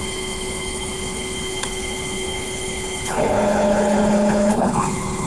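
Denford MicroMill 2000 CNC mill driving an axis under power while homing. The axis drive gives a steady whine for about a second and a half, starting past the middle, over a faint steady hum, with a single light click about two seconds in.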